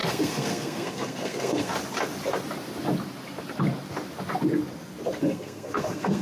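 Irregular knocks, clicks and light thumps of someone moving about a small boat cabin, over a steady low rumble.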